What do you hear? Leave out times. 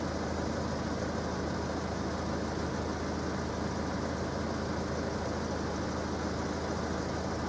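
Car engine idling steadily, with a constant low hum.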